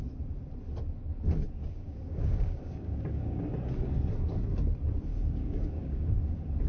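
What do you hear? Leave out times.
Car being driven on city roads.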